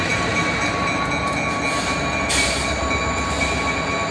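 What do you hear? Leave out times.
Diesel freight locomotives approaching and passing slowly, their engines rumbling and growing louder as they near, with wheels squealing on the rails.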